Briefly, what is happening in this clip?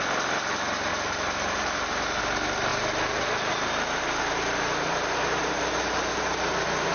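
Engine of a portable band sawmill running steadily.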